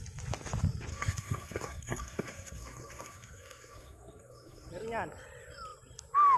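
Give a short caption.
A kwitis skyrocket lit and launched.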